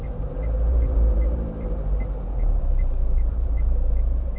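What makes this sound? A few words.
turn signal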